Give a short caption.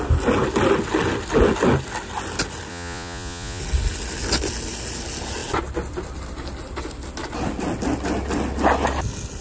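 Water jetting from a pistol-grip garden-hose nozzle onto an ATV's plastic fenders and knobby tyre. The spray gives a steady hiss that shifts in tone several times as the jet moves across different surfaces, with a few sharp knocks along the way.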